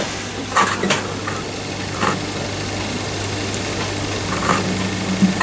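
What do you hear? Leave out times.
A steel string action ruler ticking and clicking lightly against the guitar's frets and strings as it is held to the neck: a handful of small, separate metallic ticks over a low steady hum.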